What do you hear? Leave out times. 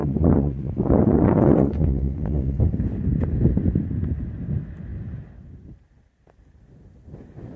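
Wind buffeting the camera microphone in gusts.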